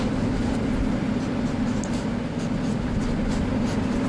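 Ballpoint pen writing on ruled notebook paper: faint, short scratching strokes of the pen tip.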